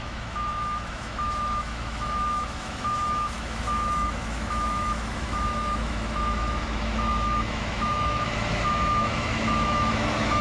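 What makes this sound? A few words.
crossing bell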